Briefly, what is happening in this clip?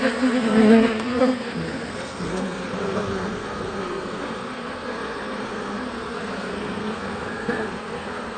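Honeybee swarm buzzing steadily, a continuous low hum.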